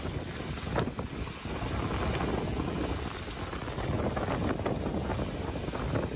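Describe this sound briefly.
Strong wind buffeting the microphone over the rush of water churning in the wake of a Mini 6.50 racing sailboat moving fast.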